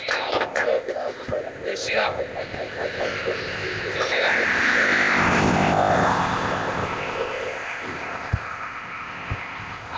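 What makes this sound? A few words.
vehicle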